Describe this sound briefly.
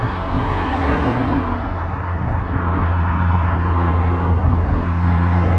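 Road traffic: motor vehicles passing with a steady engine hum under a wash of road noise.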